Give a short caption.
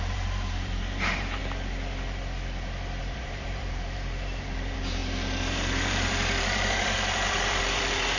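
2013 Chevrolet Equinox's 2.4-litre Ecotec four-cylinder engine idling steadily.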